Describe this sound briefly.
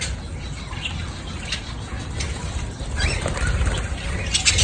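Budgies and Japanese quails in a sand pen: repeated short bursts of wing flapping and rustling.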